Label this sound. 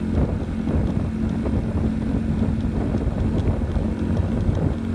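motorcycle engine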